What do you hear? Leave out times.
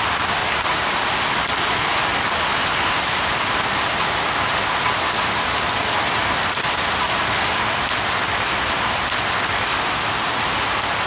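Steady rain falling, an even hiss dotted with scattered sharp ticks of single drops striking.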